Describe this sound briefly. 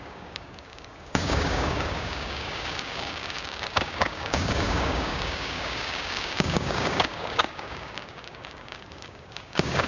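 Aerial firework shells bursting overhead: about ten sharp bangs, several coming in quick pairs, each trailing off slowly into the next.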